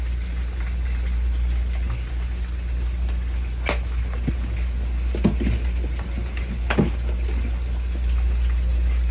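Cream sauce cooking in a pan on the stove with a faint steady sizzle under a low hum, broken midway by three sharp clicks or taps about a second and a half apart.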